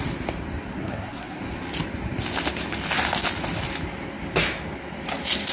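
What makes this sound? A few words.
plastic packaging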